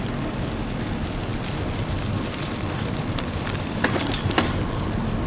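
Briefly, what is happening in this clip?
Steady rumbling noise of a bicycle being ridden over rough ground.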